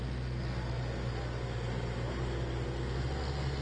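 Compact wheel loader's engine running steadily at constant speed: a low, even drone.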